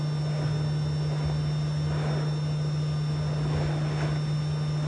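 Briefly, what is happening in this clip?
Steady low electrical hum with hiss, from the recording itself.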